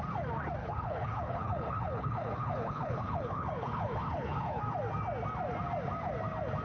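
Police car siren on yelp during a pursuit: a fast run of falling whoops, about three a second, over the rumble of the car's engine and road noise. A second, slower falling tone runs through the middle.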